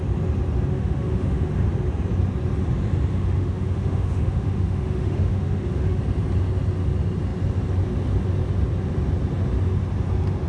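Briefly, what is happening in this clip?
Jet airliner's engines and airflow heard inside the passenger cabin during the climb after take-off: a steady low drone with a constant hum and a fainter steady tone above it.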